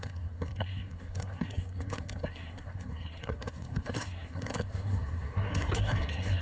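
Utility knife slicing through a plastic fender liner: scattered sharp clicks and snaps, with a rougher stretch of crackling about five and a half seconds in.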